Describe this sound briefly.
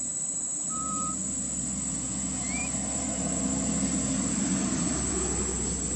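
A motor vehicle's engine rumbling past.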